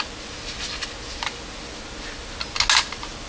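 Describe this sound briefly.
Screwdriver tip clicking and scraping against the plastic battery compartment and metal spring contacts of a Coleman air-mattress pump.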